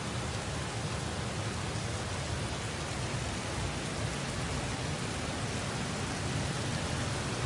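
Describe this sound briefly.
Torrential rain pouring down in a steady, even hiss.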